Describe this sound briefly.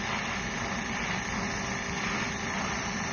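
Airbrush spraying grey surfacer onto a plastic model part: a steady hiss of air, with the steady hum of the air compressor underneath.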